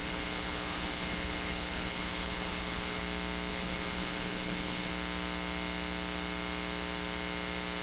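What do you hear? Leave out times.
Steady electrical mains hum, with a stack of evenly spaced overtones, takes over the audio track and no game sound comes through.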